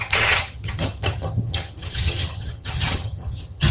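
Brown pattern paper rustling and crinkling in a series of short bursts as it is folded over by hand and pressed flat along the crease.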